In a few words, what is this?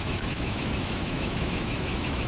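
insects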